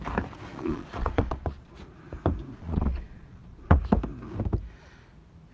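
Footsteps crunching in fresh snow: an uneven run of short crunches and low thumps that stops about five seconds in.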